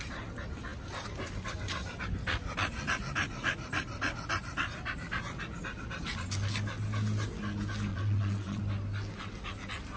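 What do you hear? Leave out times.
Pit bull-type dogs panting hard, in a fast, even rhythm of short breaths.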